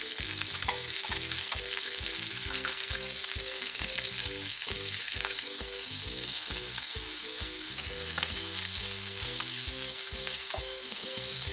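Chopped red bell pepper and onion sizzling steadily in hot oil in a nonstick frying pan, stirred now and then with a wooden spoon.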